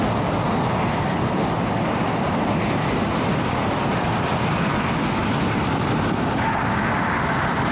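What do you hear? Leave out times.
Steady tyre and wind noise of a car driving at highway speed.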